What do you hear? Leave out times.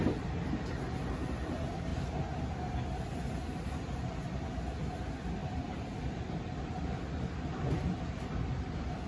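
Running noise of a Long Island Rail Road M9 electric railcar at speed, heard from inside the car: a steady rumble of wheels on rail.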